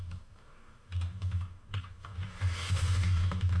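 Typing on a computer keyboard: a run of key clicks, a few at first, then quicker and denser from about a second in.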